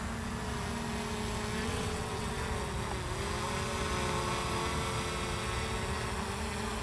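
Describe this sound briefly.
DJI Mavic Air 2 quadcopter's propellers whining steadily as it climbs.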